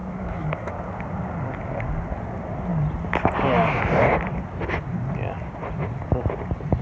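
A distant engine runs steadily, its low hum wavering up and down in pitch. A short rush of wind noise comes about halfway through.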